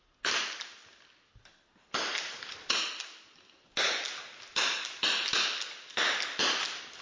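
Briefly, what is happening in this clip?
Rapid, irregular .22 rimfire rifle shots from several benchrest shooters firing at once, sharp cracks that sometimes come in quick clusters, each with a short ringing tail under the covered firing line.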